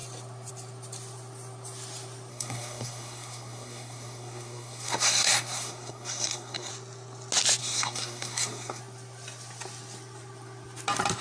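Handling noise from a camera being grabbed and moved: rubbing, scrapes and sharp knocks against the microphone, the loudest about five and seven seconds in and a cluster near the end, over a steady low hum.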